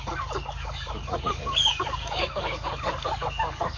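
Caged Burmese chickens clucking, a quick, continuous run of many short overlapping calls from several birds.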